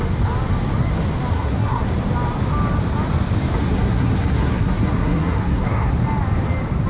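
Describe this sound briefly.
Steady airflow of paraglider flight buffeting the action camera's microphone: a loud, continuous low rumble.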